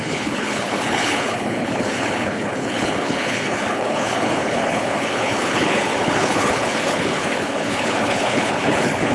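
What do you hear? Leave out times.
Oxbo Pixall seed corn harvester running in the field: a steady engine-and-machinery din from the picking head and the ear elevator at work, with light irregular rattling.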